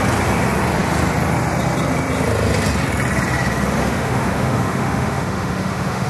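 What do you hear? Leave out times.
Street traffic.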